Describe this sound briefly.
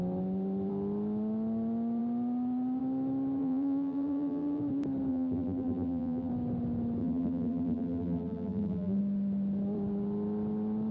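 Sport motorcycle engine heard from the bike itself on a race track.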